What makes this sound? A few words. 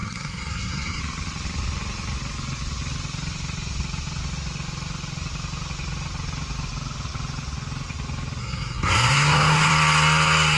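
yard tool engine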